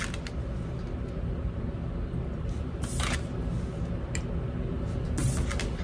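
Tarot cards being slid and laid down on a wooden table: a few faint soft card rustles and taps over a low steady hum, the clearest about two and a half and five seconds in.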